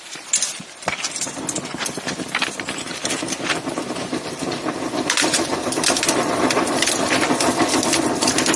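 Thermite charge burning in the crucible of a rail-welding mould: a few sharp clicks at ignition, then a steady rushing, crackling burn that builds about a second in and keeps growing louder, with frequent sharp pops and spits. This is the aluminothermic reaction making the molten steel for the rail weld.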